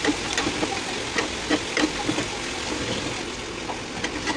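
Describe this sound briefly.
Red-lentil fritters frying in hot oil in a small aluminium kadai: a steady sizzle with many irregular sharp pops and clicks, as a metal spatula turns the fritters in the pan.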